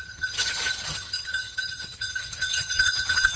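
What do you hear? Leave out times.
A small bell on a Brittany bird dog's collar jingles continually in quick pulses as the dog moves, over footsteps crunching through dry leaf litter.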